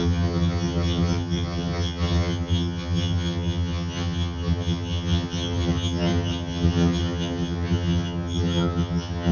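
Rumble and rattle of an electric road train's open passenger carriage running along a road, with a steady high buzz over it.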